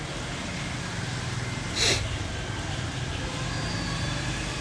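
Steady outdoor city background of distant traffic rumble with faint voices, broken about two seconds in by one short, sharp sound rising in pitch, the loudest moment.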